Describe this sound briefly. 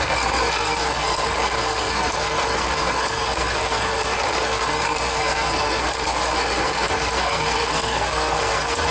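Linemar Feeding Bird Watcher battery-operated tin toy running: its small electric motor and gearing whir steadily.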